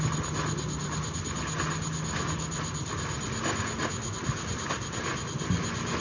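Inflatable kite's canopy fabric being folded by hand: a soft, continuous rustling and rubbing of the material with faint scattered crinkles.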